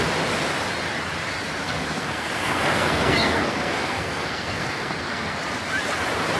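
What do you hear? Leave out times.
Ocean surf: a steady wash of breaking waves that gently swells and eases.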